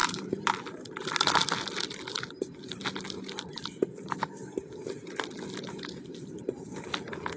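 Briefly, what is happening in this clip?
Hands crumbling and squeezing lumps of slightly damp pure cement and digging through the loose powder. It makes a run of irregular crisp crunches and scrapes over a soft steady rustle.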